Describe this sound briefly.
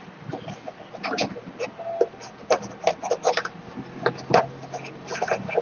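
Hands opening a cardboard pizza box, peeling off its sealing tape: a string of small irregular scrapes, rustles and clicks.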